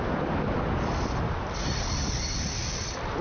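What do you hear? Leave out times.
Surf washing over shoreline rocks, with steady wind rumble on the microphone.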